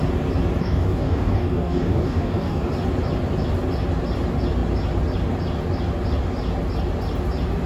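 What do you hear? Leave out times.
Hisense WTAR8011G 8 kg top-loading washing machine in its spin cycle: a steady, low motor and drum hum that is not loud.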